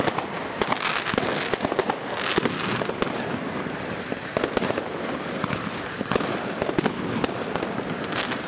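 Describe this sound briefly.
Fireworks going off without pause: dense crackling and sharp bangs from aerial bursts and firecrackers.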